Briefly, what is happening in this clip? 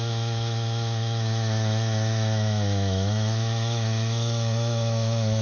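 Two-stroke chainsaw running at high throttle, cutting through a waterlogged fallen log at the waterline. Its pitch rises.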